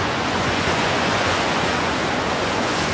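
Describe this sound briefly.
Atlantic surf: waves breaking and foaming water washing toward the shore.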